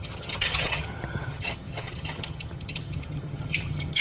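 Light handling sounds of running-board LED wiring being worked by hand: soft rustling with a few small sharp clicks, one about half a second in and two near the end, over a faint steady hum.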